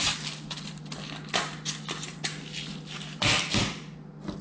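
Clicks and knocks of a small clear plastic compartment box of leader-line crimp sleeves being handled, opened and set down on a wooden table. The two loudest knocks come about three and a half seconds in.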